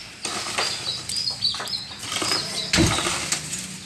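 A single heavy thud about three seconds in: an oil palm fruit bunch, lifted on a pole, landing on the load in a truck. Faint high bird chirps come before it.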